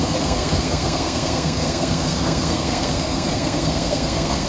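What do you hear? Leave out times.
Small stream rushing and churning as white water down a stone-lined channel: a steady, unbroken rush with a deep low rumble.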